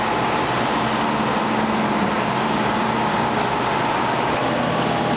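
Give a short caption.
Auger piling rig running steadily as it bores a pile, its engine and auger drive making a continuous mechanical drone with steady tones.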